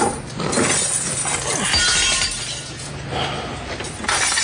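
Window glass being smashed: shattering and breaking over a couple of seconds, with a second burst of breaking near the end.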